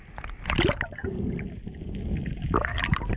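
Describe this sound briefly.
Seawater sloshing and gurgling around a waterproof camera housing as it rides the surface swell and dips underwater, with scattered sharp knocks and splashes.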